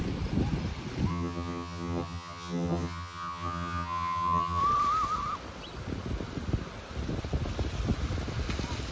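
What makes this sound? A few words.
wind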